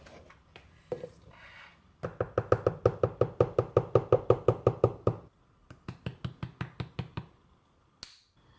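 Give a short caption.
Ingredients going into a plastic blender cup: a short pour of dry oats.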